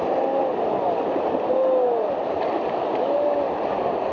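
River rapids rushing steadily around an inflatable raft, with about four short shouted calls from voices on board that each rise and fall in pitch.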